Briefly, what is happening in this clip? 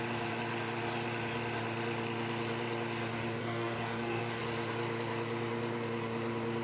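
A hypercar's engine idling steadily at a constant, even note, with no revving.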